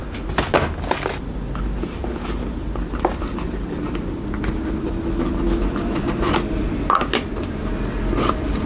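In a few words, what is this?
traffic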